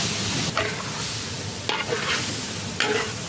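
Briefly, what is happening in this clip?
Chunks of raw goat meat sizzling as they fry in a large metal wok and are stirred with a metal spatula.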